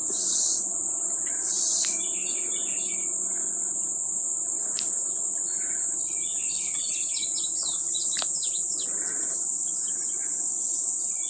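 Steady high-pitched drone of insects, with short bursts of bird chirps a few times and a single sharp click about four and a half seconds in.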